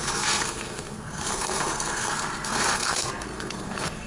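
Plastic bag of shredded pizza cheese crinkling as the cheese is shaken out and falls onto sauce and parchment paper, with a few sharper crackles about three seconds in.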